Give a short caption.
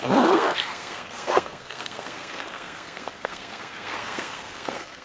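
Nylon sleeping bag and clothing rustling and sliding as a person shifts and pulls the bag up around himself inside a tent, with several sharp zipper-like rasps.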